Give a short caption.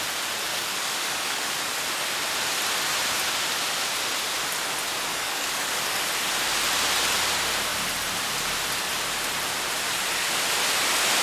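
Rain pouring down on palm fronds and leaves.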